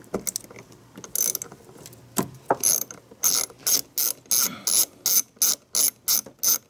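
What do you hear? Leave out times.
Socket ratchet clicking as it loosens a terminal nut on a Bosch ignition coil.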